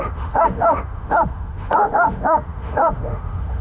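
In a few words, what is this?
dog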